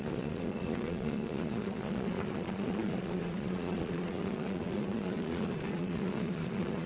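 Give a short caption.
Drum-type chicken plucker running with birds inside: its motor spins the rubber-fingered plate and the carcasses tumble against the steel drum, making a loud, steady mechanical din.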